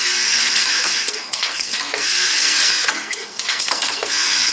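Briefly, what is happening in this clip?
MagiCutter automated coupon-cutting, hot-stamping machine running.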